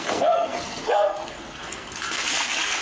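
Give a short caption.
Several dogs giving short play barks and whines while they chase and wrestle, with splashing of paws in shallow water in between.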